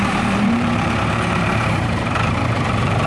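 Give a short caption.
Case 580K backhoe's four-cylinder turbo diesel engine running steadily.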